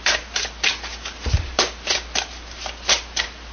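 Tarot cards being shuffled by hand, the deck passed between the hands in an overhand shuffle. It gives a string of short, crisp card slaps at an uneven pace of about two or three a second, with one dull low thump a little under one and a half seconds in.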